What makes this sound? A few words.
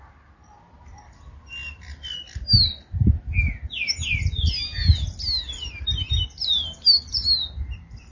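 songbird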